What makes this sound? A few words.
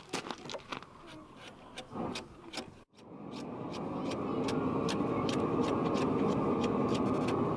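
machinery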